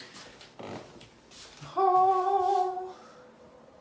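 A person's voice humming one steady, held note for about a second, a little after the middle.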